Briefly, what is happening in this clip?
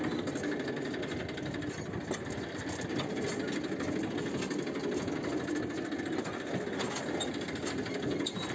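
Massey Ferguson tractor's diesel engine running steadily while the tractor is driven, with a dense, even mechanical clatter.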